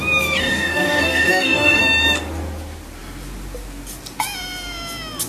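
Exotic Shorthair–Siberian mix kitten meowing loudly to beg for food: one long, high, steady meow lasting about two seconds, then a shorter meow that falls in pitch near the end.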